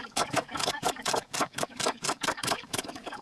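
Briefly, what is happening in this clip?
Large kitchen knife chopping Hokkaido pumpkin on an end-grain wooden cutting board.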